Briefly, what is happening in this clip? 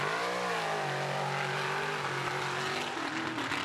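Mud racing rig's engine revving hard.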